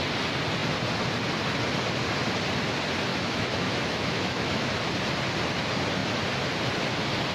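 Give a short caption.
Waterfall pouring over rock ledges into a pool close by: a steady, unbroken rush of falling water.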